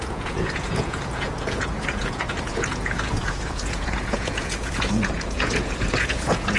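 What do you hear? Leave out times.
Three-week-old Kunekune piglets grunting and snuffling softly close by, amid frequent small clicks and rustles. A few short calls stand out.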